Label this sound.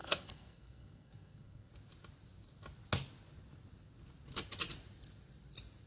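laptop screws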